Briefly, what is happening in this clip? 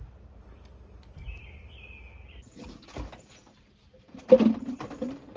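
A bird chirps briefly over quiet background.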